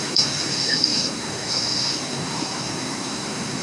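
A single sharp click about a third of a second in, followed by a faint high hiss that comes and goes; otherwise near silence.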